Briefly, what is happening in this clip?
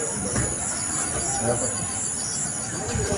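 Steady high-pitched insect chirring with an even pulse.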